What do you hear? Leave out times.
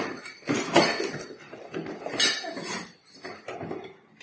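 Cardboard box of a manual push sweeper being opened and its parts taken out: rustling packaging with a series of knocks and clinks.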